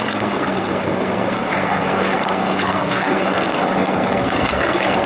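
Sailing yacht's auxiliary engine running as it motors away, heard faintly as a steady low hum, with light clicks of water lapping close by.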